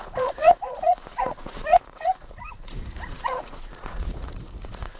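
Beagle hounds giving tongue on a rabbit's scent trail: a quick run of short, rising yelps, about three a second, thinning out after about two and a half seconds with one more yelp a second later.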